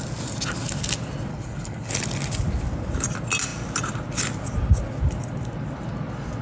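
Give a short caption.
Plastic sprues of a 1/48 scale model kit clicking and rattling as they are handled and set down on a cutting mat: a scatter of light clicks.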